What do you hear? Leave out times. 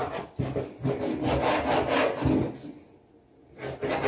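A kitchen knife sawing back and forth through a raw salmon fillet and scraping on a wooden cutting board, in repeated strokes.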